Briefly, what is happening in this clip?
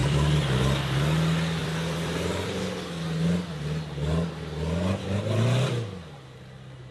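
Off-road 4x4 engines revving hard through deep mud, several sharp rises and falls in engine pitch, with the rushing noise of spinning tyres throwing mud.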